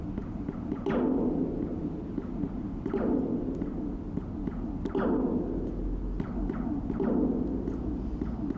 Highfield Campus, Southampton, UK - 015 Sculpture
contact mikes on two of four uprights of Justin Knowles' Steel Forms
University Rd, Southampton, UK, 15 January 2017, ~18:00